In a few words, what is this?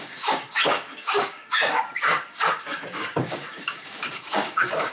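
dog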